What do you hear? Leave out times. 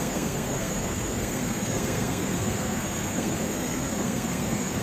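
Steady rush of a fast river's rapids, with a constant high-pitched insect buzz above it.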